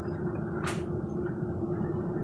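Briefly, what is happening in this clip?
Cabin noise inside a moving ÖBB Railjet passenger train: a steady low rumble of the running gear on the track with a constant hum, and scattered light clicks.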